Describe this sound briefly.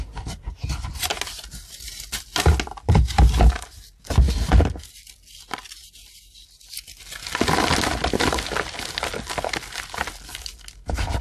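Blocks of reformed gym chalk crushed by hand, crunching and crumbling into powder. The crunches come in uneven bursts with short pauses between squeezes.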